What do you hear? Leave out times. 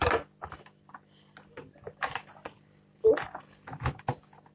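Clear plastic packaging being handled: a string of irregular clicks and knocks.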